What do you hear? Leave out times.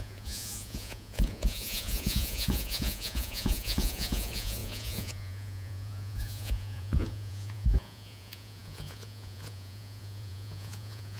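Hands working soft bread dough on a silicone baking mat, dividing and shaping it into balls: soft taps, pats and the rub of dough against palms and mat.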